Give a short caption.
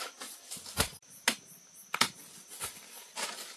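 Irregular clicks, snaps and knocks of close handling, over a steady high insect drone of crickets or cicadas.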